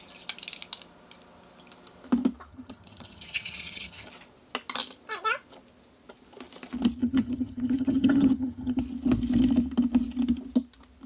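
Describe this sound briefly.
Metal spoon scraping and clinking against a stainless steel bowl as oats are stirred, in scattered clicks and scrapes.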